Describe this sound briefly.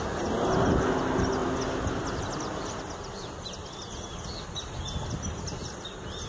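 Outdoor pondside ambience.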